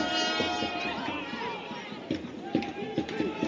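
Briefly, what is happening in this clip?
Players' voices calling out across a football pitch, with scattered spectator voices behind them.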